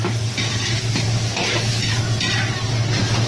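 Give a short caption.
Stir-frying squid pieces with squash, string beans and okra in a wok: a steady sizzle, with repeated scrapes and knocks of a metal ladle against the pan.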